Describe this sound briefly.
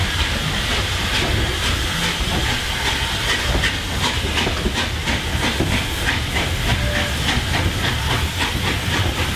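Steam locomotive working a train away from a station, heard from a carriage close behind: a loud steady hiss of steam with a fast run of exhaust beats.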